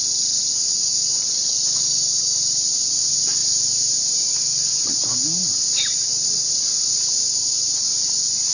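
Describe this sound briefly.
Steady high-pitched buzz of an insect chorus.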